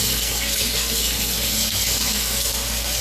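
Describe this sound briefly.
Kitchen tap running steadily into the sink while an immersion blender attachment is rinsed under it, with a few faint knocks.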